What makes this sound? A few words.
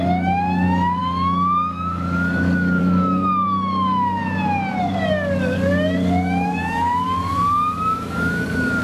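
siren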